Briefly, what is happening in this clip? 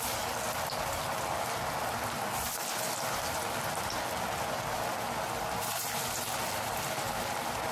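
Beetroot vadai deep-frying in hot oil in a steel kadai: a steady sizzle.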